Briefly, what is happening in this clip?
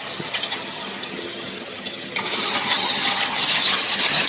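HO-scale model trams running on their track: small electric motors whirring and wheels clattering over rail joints in a fast stream of clicks.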